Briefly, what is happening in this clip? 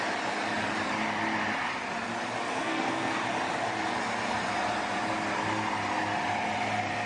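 Shark upright vacuum cleaner running on carpet, its pitch wavering as it is pushed back and forth.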